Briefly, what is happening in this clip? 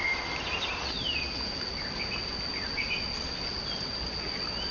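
Forest ambience.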